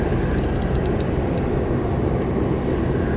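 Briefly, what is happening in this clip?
Steady low diesel drone from the large ships and tug on the river, engines and generators running.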